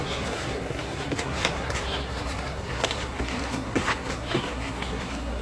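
Irish Wolfhound puppy's claws and paws tapping faintly and irregularly on wooden deck boards as it walks.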